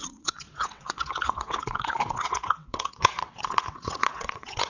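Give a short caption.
Chewing gum right up against a microphone, with a continuous run of quick, close mouth clicks and smacks.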